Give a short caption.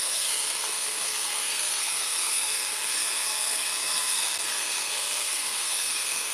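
Corded 10 mm electric drill spinning up and running steadily at full speed with a high whine, not cutting out while its power cord is bent and flexed: the break in the cord's wire that made it stop and start has been repaired.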